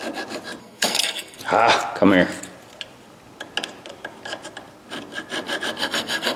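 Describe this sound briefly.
Hand file scraping across the steel tip of a Phillips screwdriver in runs of short strokes with pauses between, reshaping the facets of a broken tip.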